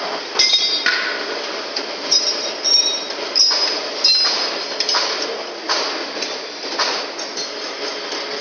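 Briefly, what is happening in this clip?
Steady workshop background noise.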